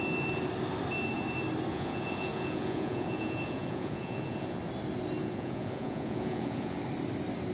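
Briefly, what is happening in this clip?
Heavy road-construction machinery running steadily.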